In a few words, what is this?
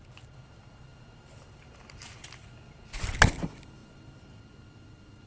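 collar camera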